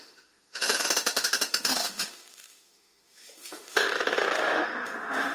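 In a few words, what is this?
mouse scroll wheel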